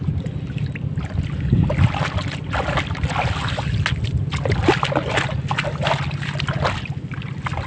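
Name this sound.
water splashing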